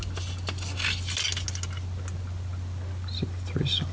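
Light metallic clinks and handling noises from a metal camping-stove heater assembly being turned over in the hand, with one sharper clink about one and a half seconds in.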